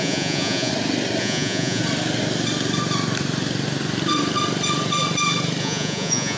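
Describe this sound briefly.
Outdoor ambience: a steady low rumble.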